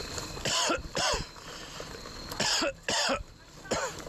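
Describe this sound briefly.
A person coughing hard in two fits.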